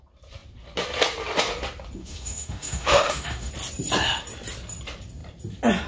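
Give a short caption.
A small pet dog whimpering and yelping in short, irregular bursts, mixed with short noisy breaths.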